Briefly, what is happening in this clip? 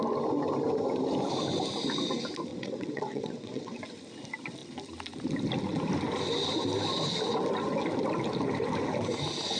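Water rushing and bubbling, swelling and easing.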